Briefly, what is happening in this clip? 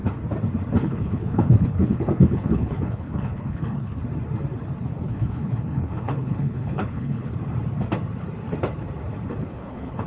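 Passenger train running at speed, its wheels rumbling on the rails with irregular sharp clicks and clatter over rail joints, heard from the side of the moving coach.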